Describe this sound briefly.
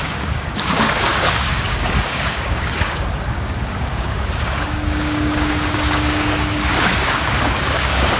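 Small waves lapping on a sandy beach.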